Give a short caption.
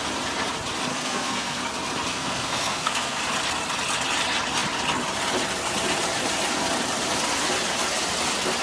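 Tractor-driven two-row potato combine harvester running while it digs.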